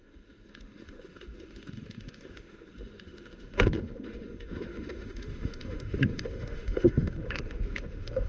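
Underwater sound heard through a camera housing: a steady low rumble of water with scattered small clicks, and one sharp snap about three and a half seconds in as a speargun is fired at a goatfish.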